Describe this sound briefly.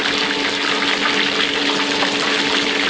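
Battered chicken pieces deep-frying in hot oil in a wok: a steady, dense sizzle of bubbling oil, with a low steady hum underneath.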